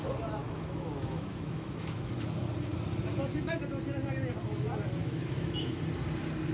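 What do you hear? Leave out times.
A motor, most like an idling vehicle engine, running with a steady low hum, with people talking in the background.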